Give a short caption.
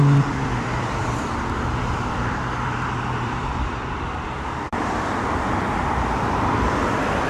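Road traffic noise from cars pulling away.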